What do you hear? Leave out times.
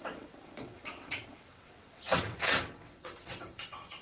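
Bent steel rod pieces and rings handled and set down on a steel workbench: irregular metal clanks and clinks, a few loud ones ringing briefly, with softer scraping and rattling of metal on metal between them.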